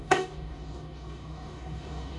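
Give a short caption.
A cloth patch being pulled through an air rifle barrel on a line.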